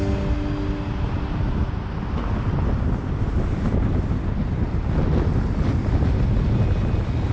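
Car on the move: a steady low rumble of road and wind noise.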